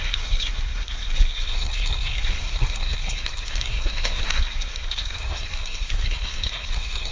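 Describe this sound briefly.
Wind rumbling on a chest-mounted camera's microphone and mountain-bike tyres rattling over a gravel track. This cuts off suddenly to quieter rolling. Later the rear freewheel hub ticks rapidly in two runs while the bike coasts.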